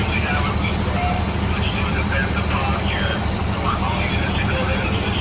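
A fire engine's diesel engine running steadily, a low, even drone, with voices over it.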